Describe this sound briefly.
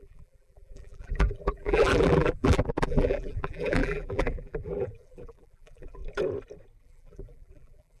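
Water sloshing and gurgling against a partly submerged camera as a spearfisher moves through the water.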